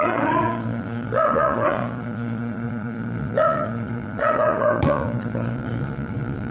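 A dog barking in a few short bouts, about four in all, with gaps of a second or two between them, over a steady low hum.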